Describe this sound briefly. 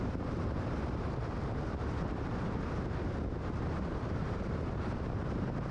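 Steady road noise of a car driving at highway speed: tyre and wind noise, even throughout.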